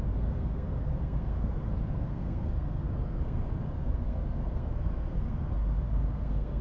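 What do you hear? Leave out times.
DAF truck driving along, its engine and tyres making a steady low drone with no change in pace.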